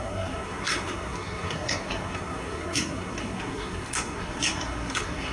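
A pickle being chewed, with six sharp crunches at irregular intervals of roughly half a second to a second.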